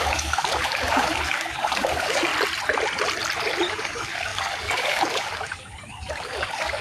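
Shallow muddy water sloshing and trickling as two boys wade through it and feel in it with their hands, with a patter of small splashes; it eases off briefly about six seconds in.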